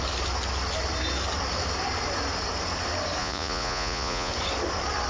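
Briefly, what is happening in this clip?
Insects buzzing and chirring in riverside woodland, faint and steady.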